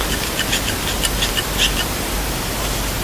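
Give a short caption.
Hair-cutting scissors snipping close to the microphone, trimming hair.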